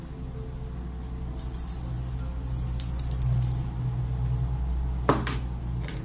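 Small glass jars and a glass bowl being handled: a quick run of light ticks as dried rose petals are dropped into the bowl, then a sharp glass clink with a second, softer one as a jar is set down, and one more light knock shortly after. A faint low hum runs underneath.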